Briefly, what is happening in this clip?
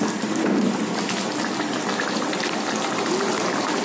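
Creamy paneer gravy thinned with milk simmering in a frying pan: a steady bubbling with many small pops.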